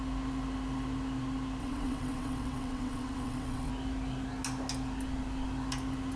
Poznan, living room - radiator language when set to 4
radiator makes a whole array of sounds - a high pitched whine, modulated swoosh, squirts and cracks + you get to hear evening rumble form other apartments.